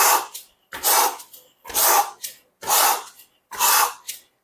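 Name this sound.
breathing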